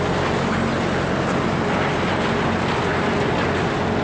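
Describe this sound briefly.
Heavy diesel engine of a demolition excavator running steadily.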